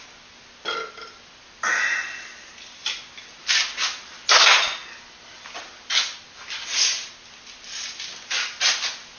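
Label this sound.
burp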